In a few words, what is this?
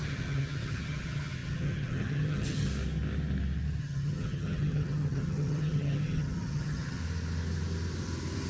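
vehicle engine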